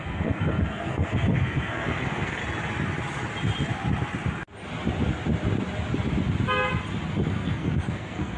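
Street traffic noise, with one short vehicle horn toot about seven seconds in.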